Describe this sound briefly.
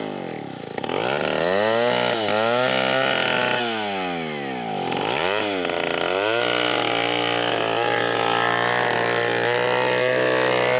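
Two-stroke chainsaw ripping a log lengthwise, running at high revs under load.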